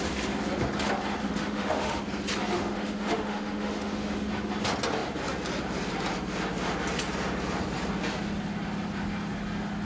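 Construction-site work sounds: scraping and irregular knocks and clatters as wet concrete is shovelled and levelled over steel reinforcement, over a steady machine hum.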